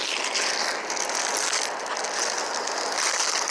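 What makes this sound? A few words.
handling noise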